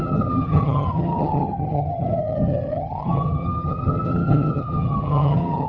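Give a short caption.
A siren wailing in a repeating cycle: the pitch jumps up quickly.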